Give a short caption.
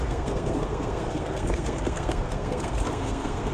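Miniature steam train running along its track, heard from aboard, with a steady rumble throughout.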